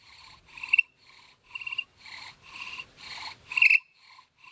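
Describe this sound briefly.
Bow drill working for a friction fire.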